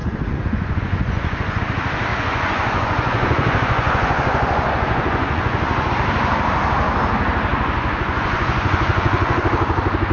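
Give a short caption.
Bolliger & Mabillard hyper coaster train on an empty test run: a steady rumble from the steel track that swells and eases several times.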